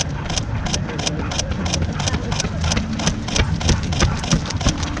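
Footsteps of a runner in running shoes on asphalt: sharp, regular slaps about three a second, over a low steady rumble.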